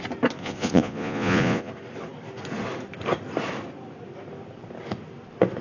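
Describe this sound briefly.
Paper pages of a book rustling as they are turned and handled by hand: a few faint, short rustles and soft clicks with quiet gaps between them.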